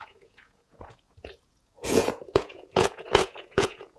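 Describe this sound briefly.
Close-up eating of instant ramyeon.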